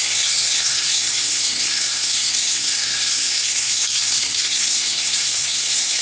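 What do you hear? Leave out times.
Murrel (snakehead) fish steaks shallow-frying in hot oil.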